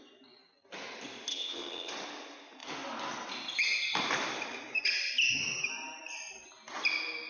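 Badminton rally starting about half a second in: rackets striking the shuttlecock, shoes squeaking on the court floor and the thuds of quick footwork.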